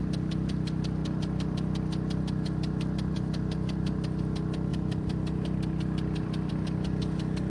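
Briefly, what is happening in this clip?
A 5 hp petrol engine driving a water pump runs steadily at a constant speed, feeding an impact sprinkler.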